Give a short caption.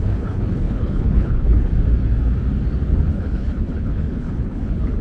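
Road traffic.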